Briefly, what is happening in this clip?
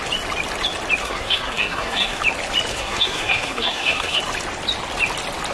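Water trickling and babbling steadily, with a bird chirping over it.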